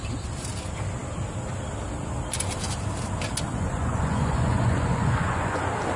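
Paper catching fire under a charcoal chimney starter loaded with briquettes: a soft rushing hiss of flame that swells about two-thirds of the way through, after a few sharp clicks near the middle.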